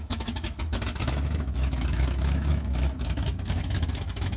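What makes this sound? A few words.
truck engine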